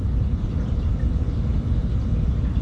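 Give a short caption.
A running aquarium: steady bubbling and trickling water from the air stone and filter.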